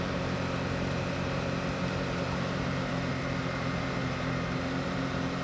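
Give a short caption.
Can-Am Maverick X3's turbocharged three-cylinder engine idling.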